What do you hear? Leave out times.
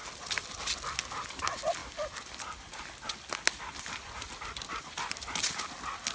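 German shepherd dog panting steadily, with footsteps crunching on leaf litter and twigs.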